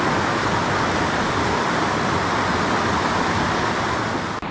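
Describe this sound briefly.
Rushing water of the Tanew river's small rapids, a steady even rush as the river spills over low rocky steps.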